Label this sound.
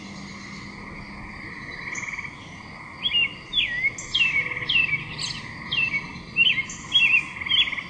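animal call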